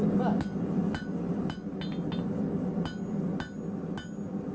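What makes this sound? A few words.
hammer on anvil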